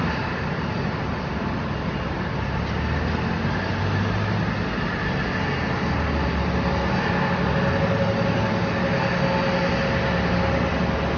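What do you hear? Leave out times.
Turbofan engines of an Embraer ERJ-145-family jet running at ground idle.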